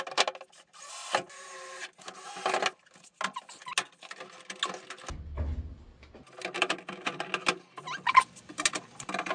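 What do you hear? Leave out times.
Plastic parts of a Samsung top-loading washing machine being handled and fitted back together during reassembly.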